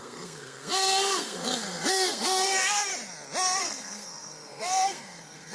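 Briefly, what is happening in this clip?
Small nitro glow-fuel engine of a radio-controlled truggy, revved hard and backed off over and over as it is driven.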